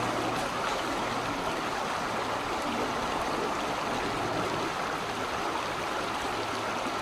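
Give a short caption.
Shallow creek running over rocks: a steady rushing of water.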